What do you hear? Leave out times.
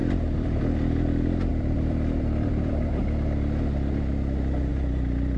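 BMW GS adventure motorcycle's boxer-twin engine running steadily at low road speed, about 25 to 28 km/h, on a rough gravel track, heard from on the bike.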